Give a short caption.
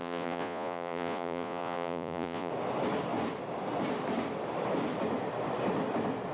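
A long freight train hauled by an electric locomotive runs through close by: a loud rush of steel wheels on rail.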